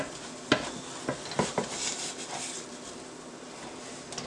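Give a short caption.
Kitchen tongs knocking and scraping against a nonstick air fryer basket while turning breaded chicken halves, with about ten irregular sharp clicks over a faint steady hiss.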